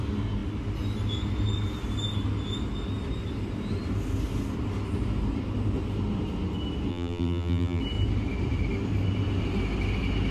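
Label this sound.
train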